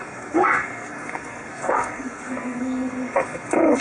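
Pug puppy giving a few short yips, spaced about a second apart, the last ones near the end the loudest.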